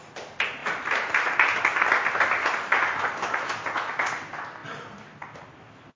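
Audience applauding, starting about half a second in and dying away over the following seconds, then cutting off suddenly near the end.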